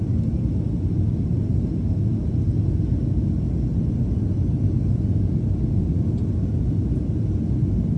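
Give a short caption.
Cabin noise in a Boeing 737 airliner heard from a window seat beside the engine: a steady, loud, deep rumble of jet engine and airflow, with a faint steady whine above it, as the aircraft flies its landing approach.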